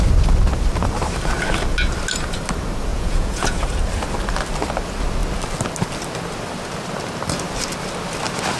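Camping gear being handled in a canvas backpack: rustling fabric with scattered small clicks and knocks, busiest in the first half, over a low rumble that fades out about five seconds in.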